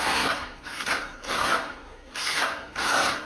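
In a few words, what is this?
plastering trowel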